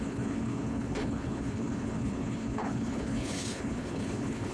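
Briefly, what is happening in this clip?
Steady hum of restaurant kitchen machinery.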